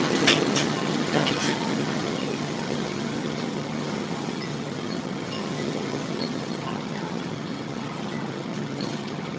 Soundscapes > Urban
Moderate wind with strong gusts ambience recording of a suburban backyard at mid afternoon. Sounds ow srubs on metal and wooden fences, creaking branches, dogs barking birds singing leaves rustling and wind chimes chiming.